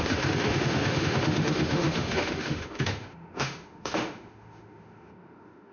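Sewing machine running fast with an even, rapid stitching clatter while sewing the side seam of a collar. It stops about two and a half seconds in, followed by a few short sharp sounds as the cloth is pulled out from the needle, and then a faint low hum.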